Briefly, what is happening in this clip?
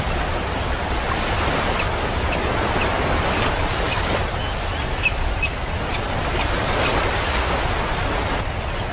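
Ocean surf washing onto a beach: a steady rushing wash that swells and eases slightly, over a low rumble.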